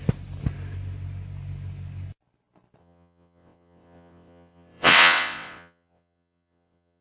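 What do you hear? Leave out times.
.22 hollow-point rounds fired at a target.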